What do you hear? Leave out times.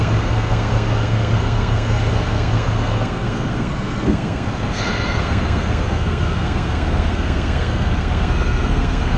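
Small sailboat's motor running steadily at low speed, a continuous drone.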